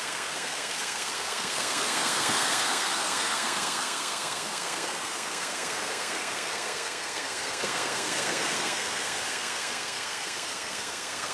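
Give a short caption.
Gentle sea surf washing onto the shore.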